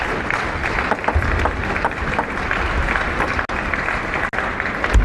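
Arena spectators applauding after a point in a table tennis match: a steady clatter of clapping with sharper individual claps standing out throughout.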